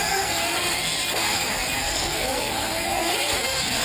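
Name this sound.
RC car engine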